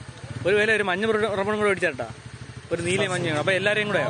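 Two long, drawn-out voice phrases with a wavering pitch, the first about half a second in and the second near the end. Under them runs a steady, evenly pulsing low engine rumble, like an idling motor.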